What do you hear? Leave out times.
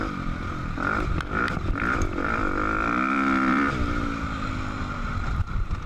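KTM 250 XCF-W four-stroke single-cylinder dirt bike engine being ridden hard, revving up and easing off again and again as the rider works the throttle and gears. Sharp knocks and clatter from the bike over rough ground come through now and then.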